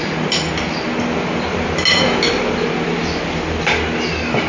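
Spoons and cutlery clinking against ceramic plates and bowls as food is dished out at a table, four sharp clinks spaced a second or two apart.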